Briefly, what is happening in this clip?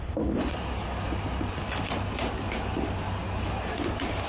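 A cat licking and lapping at a jelly snack in a ceramic bowl.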